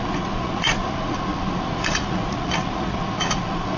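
A few light plastic clicks as a small brick-built toy starfighter is handled and jiggled in the hand, the sharpest about a second in, over a steady low room hum.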